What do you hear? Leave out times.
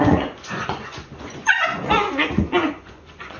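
Two Akita Inu, a young adult and a puppy, play-fighting: bursts of whining and yipping, some calls sliding down in pitch.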